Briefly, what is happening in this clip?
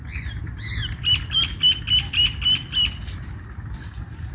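Rufous treepie calling.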